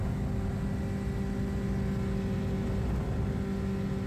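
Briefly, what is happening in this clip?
Homebuilt single-engine light aircraft's engine and propeller running steadily, heard from the cockpit.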